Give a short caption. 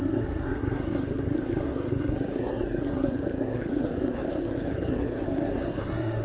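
2023 Yamaha XT-250's air-cooled single-cylinder four-stroke engine running steadily under way at low trail speed.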